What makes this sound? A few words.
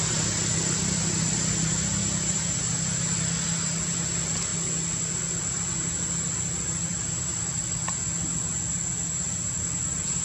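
vehicle engine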